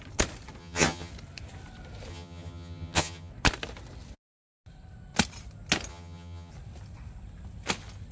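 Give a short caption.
Machete hacking through woody shrub stems.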